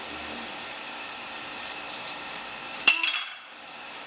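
A steady hum, then about three seconds in a single sharp clink that rings briefly as an orange-handled fork is set down on the table beside a glass salad bowl.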